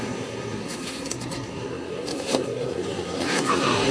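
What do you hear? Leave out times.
A motor runs steadily, its pitch shifting a couple of times, with scattered sharp taps.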